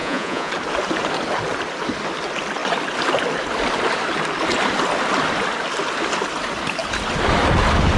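Sea water lapping and splashing: a steady hiss with small scattered splashy clicks. A low rumble joins near the end.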